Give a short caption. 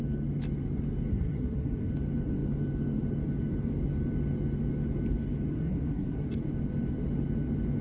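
Cabin noise inside a taxiing Boeing 737-800: a steady low drone from the CFM56-7B engines at taxi power over a low rumble, with a few light clicks.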